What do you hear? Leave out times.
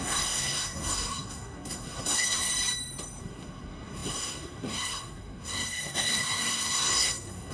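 GWR Class 800 bi-mode train moving slowly past the platform.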